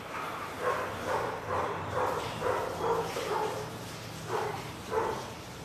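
A dog barking repeatedly, about ten short barks over five seconds, with a brief pause near the middle.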